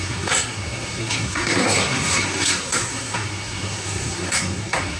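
Scattered metallic clinks and scraping of steel parts as a screwdriver pushes the steel dogs of an oilfield RB pulling tool around inside its skirt, seating them flush against the wall.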